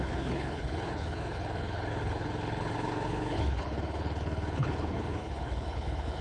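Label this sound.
motorcycle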